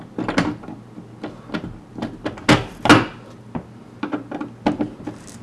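A flat-blade screwdriver scraping and clicking metal on metal inside the drilled-out cylinder of a Defiant deadbolt as it is worked in the keyway. The clicks are irregular, with two louder scrapes about two and a half seconds in.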